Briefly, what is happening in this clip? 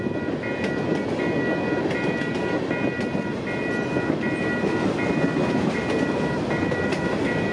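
Freight cars rolling past on steel wheels, a steady rumble and clatter.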